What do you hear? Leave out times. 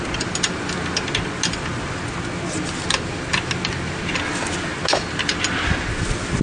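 Scattered metallic clicks and clinks of a 2016 Nissan Sentra's rear drum brake parts (shoes, return springs and adjuster) being handled and fitted by hand onto the backing plate.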